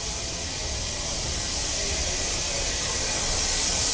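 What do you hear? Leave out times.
Steam locomotive letting off steam.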